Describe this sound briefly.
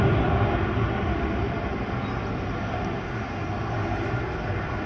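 Jet noise from a Gulfstream 200's twin Pratt & Whitney PW306 turbofans at takeoff thrust. It is loud and steady through the takeoff roll and lift-off.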